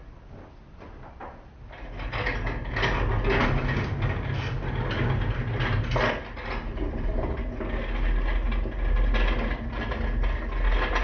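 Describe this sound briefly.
Mercedes OM617 diesel engine on a wheeled engine stand rolled across the shop floor.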